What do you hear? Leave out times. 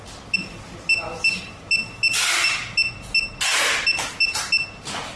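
An LCD screen tester beeping as its keys are pressed.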